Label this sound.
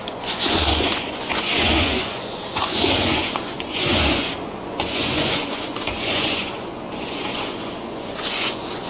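paint roller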